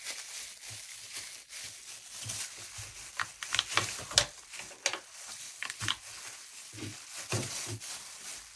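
Thin plastic gloves crinkling, with irregular small plastic clicks and taps as the washing machine's capped emergency drain hose is handled and pushed back into its holder. The clicks come thickest in the middle of the stretch.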